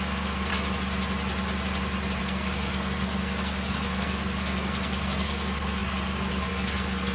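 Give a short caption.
Foley Belsaw M-14 circle sawmill finishing a cut through a log.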